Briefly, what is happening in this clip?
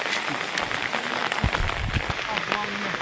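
Rain pattering steadily on the ground and pond surface, a dense spread of small ticks.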